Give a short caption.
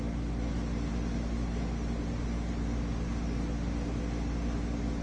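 Steady, unchanging machine hum, a few even tones over a low rumble, like a fan or other motor running.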